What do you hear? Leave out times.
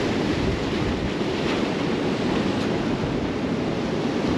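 Ocean surf breaking and washing against the granite rocks of a jetty.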